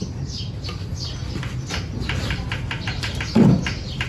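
Small birds chirping repeatedly, a run of short falling chirps. About three seconds in there is one brief, louder low sound.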